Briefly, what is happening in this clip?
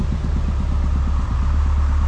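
Tractor engines running as tractors drive past one after another.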